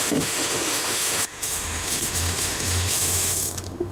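Tap water running and splashing into an enamel pot in a stainless-steel sink, with a couple of knocks as it starts. The flow stops shortly before the end.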